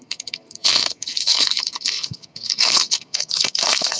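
Foil trading-card pack wrapper crinkling and tearing open by hand, in irregular crackly bursts that are loudest about a second in, around three seconds, and near the end.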